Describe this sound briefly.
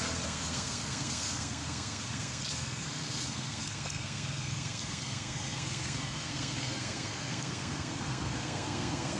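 Steady low motor hum, like a nearby engine running.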